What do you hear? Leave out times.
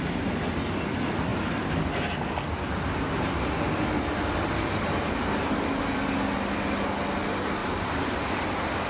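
Electric multiple-unit passenger train rolling slowly along a platform as it pulls in to stop, with a steady rumble of wheels and running gear.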